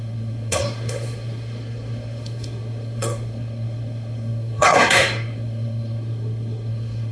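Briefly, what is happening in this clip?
Metal tongs clinking against a stainless steel mixing bowl: a few light clinks.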